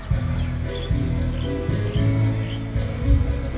Daniao, Dawu Township, 大武鄉大鳥 - Karaoke
Aboriginal tribal entrance, Holidays many residents return to the tribe, birds sound, Karaoke, traffic sound
Dawu Township, 大鳥聯外道路